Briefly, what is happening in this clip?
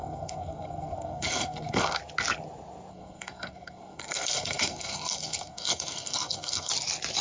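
Hands squeezing, pressing and stretching glittery slime, making sticky clicks and crackles in irregular bursts.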